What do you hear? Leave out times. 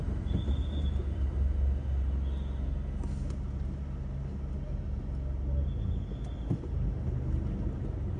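Steady low rumble of trucks running through floodwater.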